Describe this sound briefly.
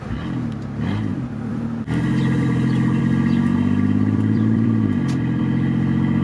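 Chevy S10's V6 running through a side-exit exhaust, heard inside the cab while driving.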